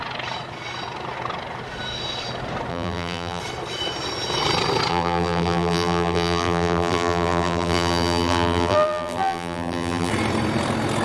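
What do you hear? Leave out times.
English Electric Class 37 diesel locomotive working hard as it hauls a sleeper train past.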